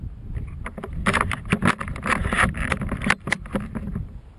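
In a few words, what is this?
airsoft gun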